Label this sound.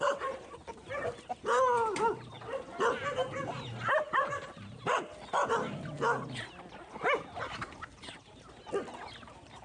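dogs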